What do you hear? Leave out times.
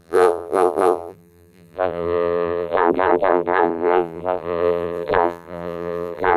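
Dogs barking.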